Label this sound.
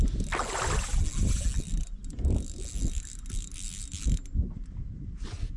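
wind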